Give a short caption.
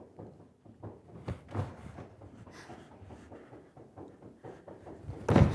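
Footsteps and shuffling of performers moving about a stage.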